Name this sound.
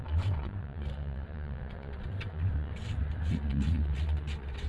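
ratchet spanner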